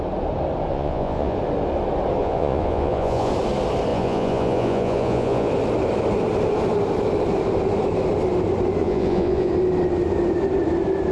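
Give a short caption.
Tokyu 8500 series electric commuter train running into an underground platform and braking to a stop, its motor whine falling steadily in pitch as it slows.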